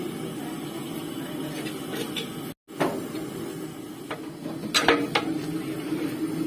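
A metal ladle knocking and scraping against a large aluminium cooking pot as raw fish pieces are mixed with turmeric and spices, a few sharp knocks about four and a half seconds in, over a steady low hum.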